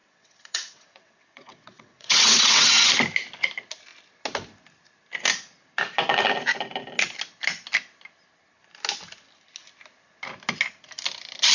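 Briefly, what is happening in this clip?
Cordless impact driver with a homemade pin-wrench socket running in short bursts to spin an angle grinder's flange nut, with clicks and clatter of the nut, flange and cutting disc being handled between the bursts.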